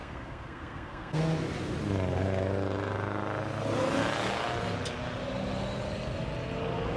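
BMW E90 M3's V8 engine accelerating away from a standstill. It gets suddenly louder about a second in, the revs rise, drop back once around the middle as it shifts up, then climb steadily again.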